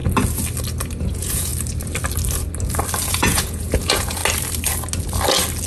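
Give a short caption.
Hands squeezing, folding and pulling apart sticky bread dough in a glass bowl to work in the yeast mixture: a continual irregular run of wet squelching and tearing sounds. A few sharp knocks stand out.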